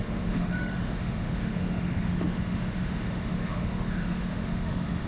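Open inspection jeep's engine idling: a steady low hum and rumble.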